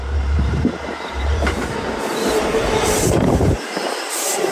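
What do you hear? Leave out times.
A New York City Subway R142 train passes close by, getting louder as it comes up. Its wheels clack over the rail joints at a slow, repeating beat, under a steady whine.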